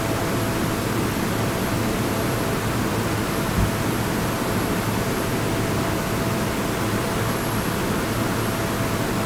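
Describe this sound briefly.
Steady noise of a parked jet airliner running on the apron, a hiss over a low hum.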